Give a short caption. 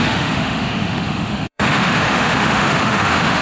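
Ocean surf.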